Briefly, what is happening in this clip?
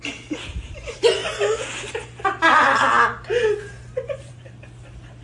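People laughing in uneven bursts, with a low steady hum underneath.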